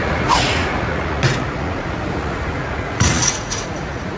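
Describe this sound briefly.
A basketball thrown on a trick shot, bouncing off hard surfaces.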